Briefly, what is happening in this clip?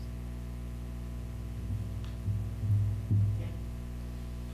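Steady electrical mains hum on the room's recording.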